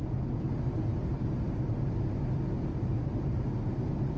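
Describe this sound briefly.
Steady cabin noise of an Airbus A380 cruising at about Mach 0.83: an even, low rumble that holds unchanged throughout.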